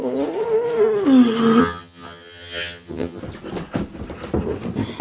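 A long drawn-out vocal call lasting about two seconds, rising and then falling in pitch, followed by footsteps climbing stairs as a string of irregular thuds.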